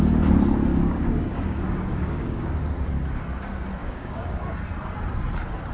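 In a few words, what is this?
motor vehicle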